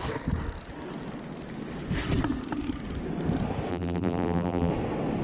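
Wind noise on the microphone, with the handling of a small baitcasting reel being wound in on a bite, and a short, sharp noise near the end.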